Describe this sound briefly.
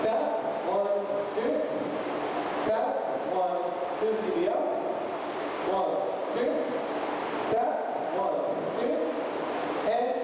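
Voices going on almost without a break, with a roomy echo.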